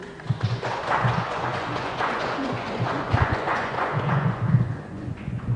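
A small audience clapping as the singing stops, fading away about five seconds in, with low thumps and knocks of movement near the end.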